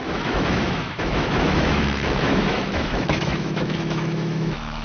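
Film battle sound: a World War I biplane's steady drone over a heavy rumble, with a rapid crackle of gunfire about midway.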